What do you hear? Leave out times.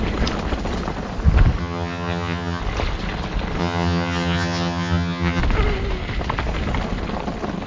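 Mountain bike riding over a dirt woodland trail.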